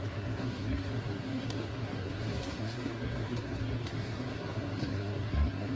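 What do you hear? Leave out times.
Chopped garlic sizzling as it is stir-fried in a nonstick frying pan and stirred with a silicone spatula, over a steady low hum.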